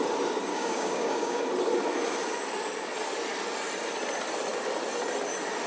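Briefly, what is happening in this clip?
Double-stack intermodal freight train passing, its container-laden well cars rolling by with steady wheel-on-rail noise.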